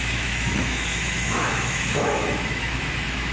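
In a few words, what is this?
sawmill machinery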